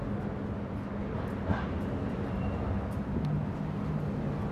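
Street traffic noise with a steady low engine hum and a few brief sharp sounds, the loudest about two seconds in.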